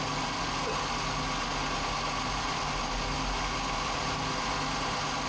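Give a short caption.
A few faint handling clicks.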